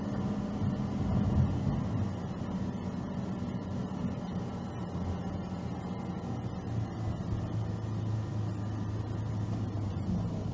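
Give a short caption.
Car engine and tyre noise while driving along a road.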